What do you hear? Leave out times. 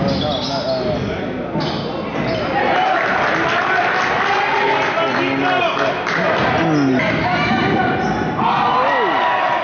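Basketball being dribbled and bouncing on a hardwood gym floor, with sneakers squeaking and players' and spectators' voices echoing in the gym.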